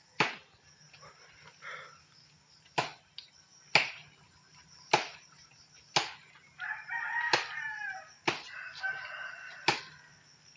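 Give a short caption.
Rooster crowing.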